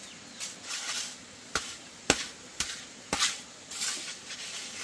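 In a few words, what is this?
scraping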